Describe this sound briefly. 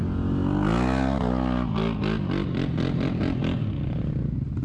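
Quad (ATV) engines revving hard in three bursts, the pitch climbing and dropping each time, with a steady engine drone between.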